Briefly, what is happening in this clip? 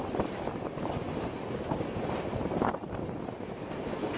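Empty Norfolk Southern ethanol tank cars rolling past close by: a steady rumble and rattle of steel wheels on rail, with repeated sharp clacks as the wheels pass.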